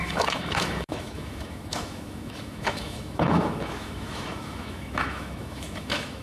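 Soft dough being kneaded and gathered by hand after oil is poured on it, giving a few scattered soft thumps and knocks. The loudest thump comes a little past three seconds in.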